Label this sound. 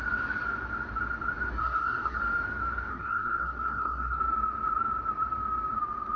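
motorcycle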